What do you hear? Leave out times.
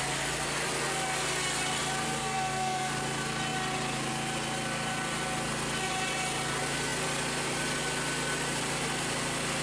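Toro Z-Master zero-turn mower's engine running steadily.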